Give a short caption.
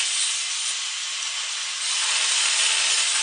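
Table saw ripping thin hardwood strips.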